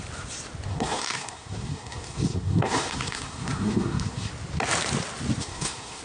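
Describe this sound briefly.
Freshly sharpened Plumb Permabond Dayton-pattern axe chopping into a fallen tree limb.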